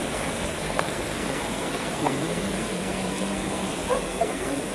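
Steady rush of water from a waterfall and its stream, with faint voices in the background about halfway through.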